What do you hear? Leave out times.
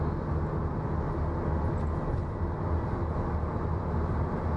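Inside a 2004 Gillig Low Floor transit bus under way: the engine's steady drone with road and tyre noise.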